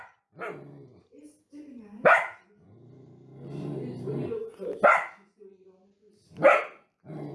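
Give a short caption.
Miniature poodle barking at a postman: a string of short, sharp, high-pitched barks, about nine in all, with longer, lower stretches of sound between them. The barks are high in tone because the dog is small and can't do the deeper tones.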